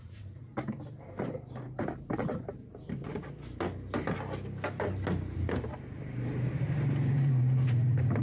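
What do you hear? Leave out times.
Plastic clicks and knocks as the front headlight cowl of a Honda Supra X 125 FI motorcycle is handled and unclipped.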